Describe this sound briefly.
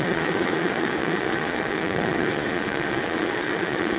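Flat beans and potatoes with spices frying in a pan over the stove, a steady even noise with no distinct knocks.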